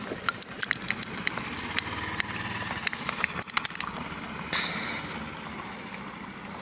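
Rope being handled on a sailboat deck as tow lines are paid out over the side: a run of light clicks and knocks, with a louder brief rustle about four and a half seconds in, over a low steady background.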